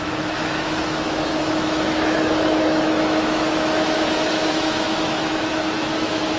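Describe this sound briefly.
British Airways Boeing 787-9's Rolls-Royce Trent 1000 turbofans at takeoff thrust: steady jet engine noise through the takeoff roll and liftoff.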